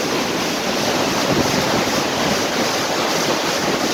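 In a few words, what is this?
river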